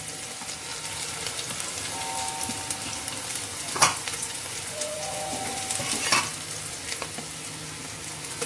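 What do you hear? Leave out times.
Sliced onions and garlic paste sizzling in hot oil in an aluminium pressure cooker pan, stirred with a utensil that knocks against the pot now and then.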